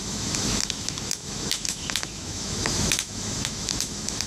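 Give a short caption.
Small fire of split-stick kindling crackling, with frequent sharp, irregular pops.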